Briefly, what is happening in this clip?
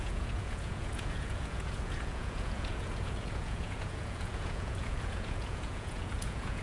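Steady rain falling, drops pattering and splashing into puddles on concrete as a dense run of small ticks over an even hiss, with a steady low rumble underneath.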